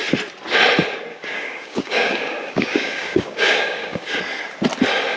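A hiker's heavy, hard breathing while climbing a steep rocky slope, the breaths coming in repeated swells, with scattered short footsteps and scuffs on rock. He is out of breath from the climb.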